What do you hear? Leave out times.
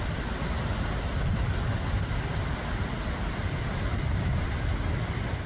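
Skógafoss waterfall's steady rush of falling water, with a deep, uneven rumble underneath.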